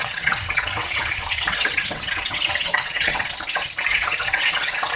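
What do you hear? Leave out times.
Bakwan udang batter (shrimp and vegetable fritters) deep-frying in hot oil in an aluminium wok, the batch freshly put in: a steady, dense crackling sizzle.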